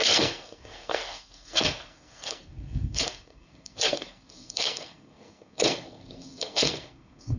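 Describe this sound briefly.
Argentine tegu catching and chewing a live mouse.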